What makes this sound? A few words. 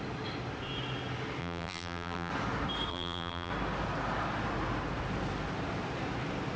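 traffic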